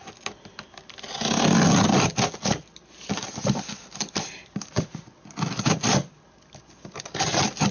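Scissors cutting and tearing open the taped seam of a cardboard shipping box: a series of ripping, scraping strokes with small clicks between them, the longest about one and a half seconds in.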